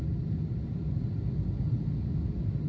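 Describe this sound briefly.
Steady low rumble inside the passenger cabin of a Boeing 747-8 on its landing approach: its four GEnx engines and the rush of air over the wing and extended flaps.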